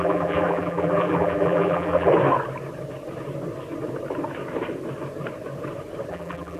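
Water splashing and churning around a swimmer: a loud, noisy rush that fades and then cuts off about two and a half seconds in. After that come quieter faint knocks and rustles.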